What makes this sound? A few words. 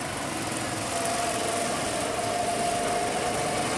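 go-kart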